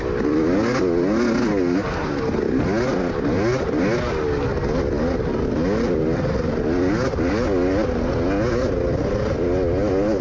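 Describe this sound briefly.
Dirt bike engine being ridden hard, its pitch rising and falling over and over as the rider works the throttle and gears.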